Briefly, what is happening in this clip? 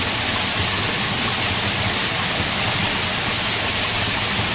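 Waterfall falling steadily, an even rush of water.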